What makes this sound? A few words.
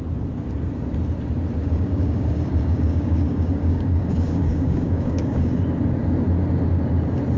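car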